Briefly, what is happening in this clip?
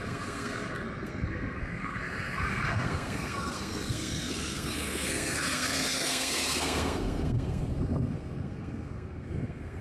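Steady road and wind noise from a moving vehicle on a highway.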